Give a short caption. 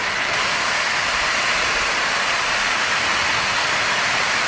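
A steady, even rushing hiss that does not change.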